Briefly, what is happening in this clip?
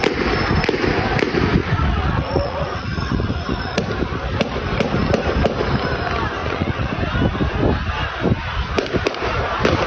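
Gunfire: a dozen or more sharp shots at irregular intervals over the continuous shouting and din of a large crowd.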